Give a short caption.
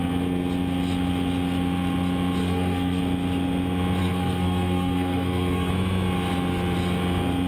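Electric motor and propeller of a HobbyZone Super Cub DSM model airplane, heard from on board.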